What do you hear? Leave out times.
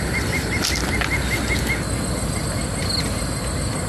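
Rural outdoor ambience.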